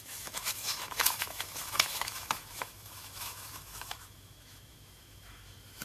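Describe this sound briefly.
Paper and foil-plastic packaging handled by hand: irregular crinkling, rustling and sharp crackles as a snack wrapper, a paper envelope and banknotes are handled and unfolded.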